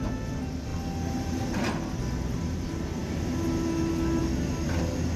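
Sunward SWE215E tracked excavator's diesel engine running steadily under digging load, with a brief higher whine about four seconds in. Two short scraping knocks sound, about two seconds in and near the end, as the bucket works the soil.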